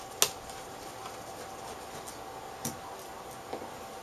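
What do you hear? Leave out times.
Scattered light clicks and ticks of a small Phillips screwdriver working a tiny screw out of an LCD panel's metal frame, irregularly spaced.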